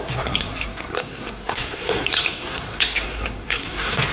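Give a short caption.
Close-miked chewing of luchi (deep-fried puffed bread) with spicy potato curry, full of wet mouth clicks and lip smacks.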